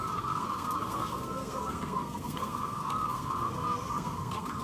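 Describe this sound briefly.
Many caged zebra doves cooing at once, their overlapping coos merging into a steady, dense warbling chorus, over a low murmur of a crowd.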